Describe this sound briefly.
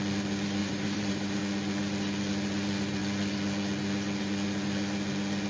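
Metal lathe running steadily with a boring bar in the bore of the spinning brass fitting, boring out the hole: a steady machine hum that does not change.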